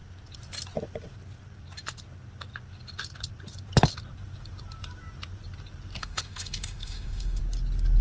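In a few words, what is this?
hand tools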